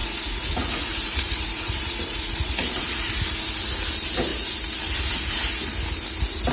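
Flour-dusted cube steaks sizzling in butter and vegetable oil in a stainless steel skillet, a steady hiss, with a few light clicks of metal tongs against the pan as the steaks are lifted out.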